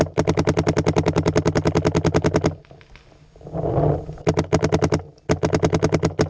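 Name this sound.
paintball gun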